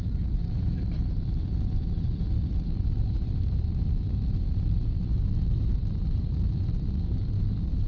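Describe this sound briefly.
Cabin noise of a Boeing 777-200 taxiing on the ground: a steady low rumble from the engines and rolling gear, with a faint steady high whine over it.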